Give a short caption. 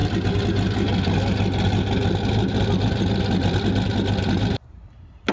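Turbocharged LS V8 in a Chevy Tahoe idling steadily, heard loud at the exhaust tip.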